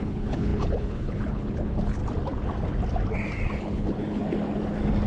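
Seawater sloshing and lapping against jetty rocks close by, with wind buffeting the microphone and a steady low hum underneath. A short high chirp sounds about three seconds in.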